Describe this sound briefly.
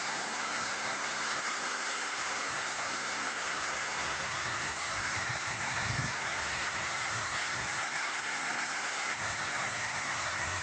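Heavy rain falling steadily on pavement, a dense even hiss.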